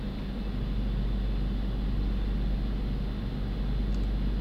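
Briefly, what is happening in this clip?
Steady low rumble of background noise.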